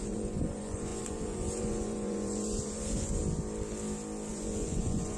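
Motorized weed sprayer's motor running steadily at an even pitch while the lance sprays herbicide onto weeds and saplings.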